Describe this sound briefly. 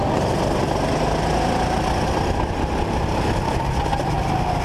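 Racing go-kart engine running hard, its pitch rising and falling as the kart accelerates out of corners and lifts or brakes into them, heard from onboard under a heavy rush of wind and road rumble.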